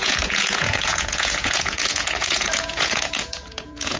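Foil blind bag crinkling and crackling as hands tear it open. The crackle thins out about three seconds in.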